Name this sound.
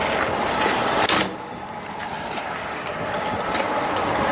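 compartment door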